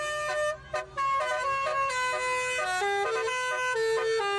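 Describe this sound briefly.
A car's basuri telolet horn playing a tune: loud, clear horn notes stepping up and down in pitch.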